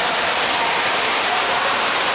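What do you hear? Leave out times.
Steady rushing of the Cloud Forest dome's tall indoor waterfall, heard at a distance, with faint voices of other people now and then.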